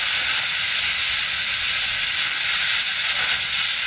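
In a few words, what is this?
plasma cutter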